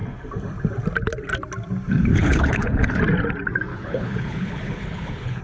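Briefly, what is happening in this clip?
Scuba regulator breathing heard underwater.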